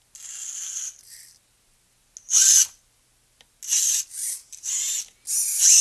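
SCX24-scale micro RC crawler's electric motor and gear drivetrain whirring in a series of short, high-pitched bursts, each under a second, as the throttle is blipped on its first power-up.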